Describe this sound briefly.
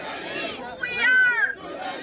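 Crowd of protesters chanting a slogan in rhythm.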